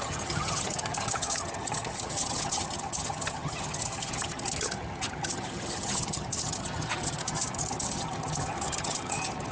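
Cast net rustling and crackling as it is lifted and shaken out by hand over wet mud, in quick irregular crackles.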